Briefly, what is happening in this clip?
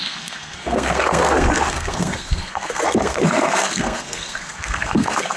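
A canoe being paddled: irregular paddle splashes and drips.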